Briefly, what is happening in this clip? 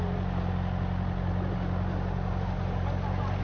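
Off-road vehicle's engine running at a steady pace while driving, a low drone that holds level throughout, with rumbling road noise over the trail.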